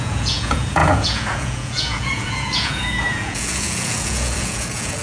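Chickens in the background, a rooster crowing and clucking, over a steady low hum; one sharp knock about half a second in.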